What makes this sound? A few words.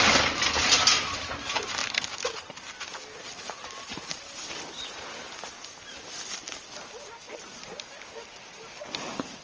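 starting gate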